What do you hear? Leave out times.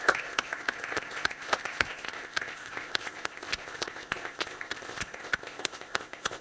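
A group applauding.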